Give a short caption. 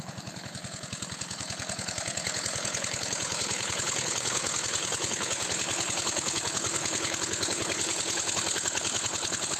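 Single-cylinder diesel engine of a two-wheel walk-behind power tiller running under load as it ploughs a flooded paddy field.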